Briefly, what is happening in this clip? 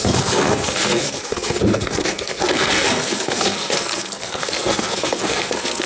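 Cardboard shipping box being ripped open by hand: repeated tearing of cardboard and crinkling of the paper and wrapping inside.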